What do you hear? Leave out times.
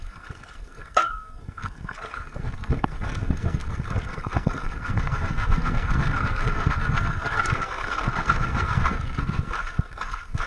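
Muddy water sloshing and splashing as a round screen of dirt and gravel is dipped and shaken in a washing trough.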